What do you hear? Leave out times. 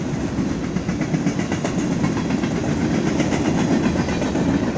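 BNSF mixed freight train's boxcars and tank cars rolling past steadily: continuous noise of steel wheels on rail, with rapid clicks as the wheels cross rail joints.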